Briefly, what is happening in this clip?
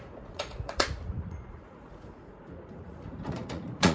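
Scattered sharp clicks and taps from a dwarf hamster moving about its acrylic cage and paper bedding, about seven in all.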